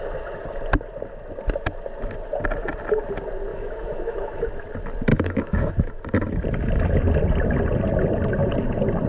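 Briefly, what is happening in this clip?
Rushing river water heard by a camera submerged in a waterfall's plunge pool: a steady, muffled, low rumble with scattered clicks and knocks.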